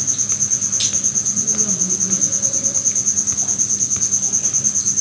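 A cricket chirping in the background: a steady, high-pitched trill of rapid, even pulses.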